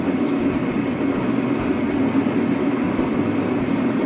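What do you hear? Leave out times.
Kei truck heard from inside the cab while driving: a steady drone of engine and road noise.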